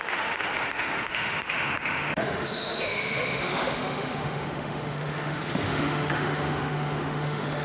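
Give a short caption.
Table tennis ball clicking off rackets and the table in quick exchanges, with more clicks from play at other tables in a large, echoing sports hall. Voices in the hall and a steady low hum run underneath.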